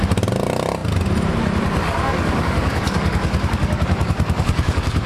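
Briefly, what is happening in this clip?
Utility ATV engine running with a steady pulsing beat.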